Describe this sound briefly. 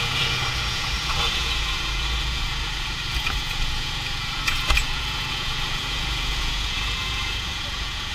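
Motorcycle engine running steadily as it rides through city traffic, with road noise and other vehicles around.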